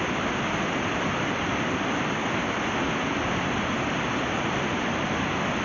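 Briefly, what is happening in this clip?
Whitewater of a mountain stream cascading over boulders and small falls: a loud, steady rush of water that does not change.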